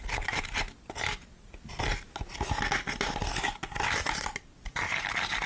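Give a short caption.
Small plastic spatula scraping and crushing pressed highlighter powder in its compact.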